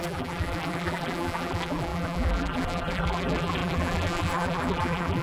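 City street ambience: a rushing noise that swells to its loudest about four and a half seconds in and then fades, over a low hum, with faint scattered ticks.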